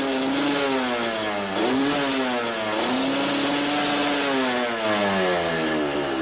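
Honda two-stroke motorcycle engine being revved, its pitch rising and falling several times with two quick blips, then dropping away and dying out just before the end. The revs climb freely with the HPP exhaust valves freshly decarboned, and the HPP system is working properly.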